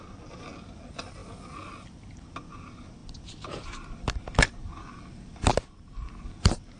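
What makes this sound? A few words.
water pouring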